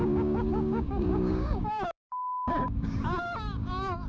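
Yamaha YZ450FX four-stroke single-cylinder engine running steadily under a rider's voice picked up in the helmet. A little over two seconds in, the sound cuts out for a short censor bleep.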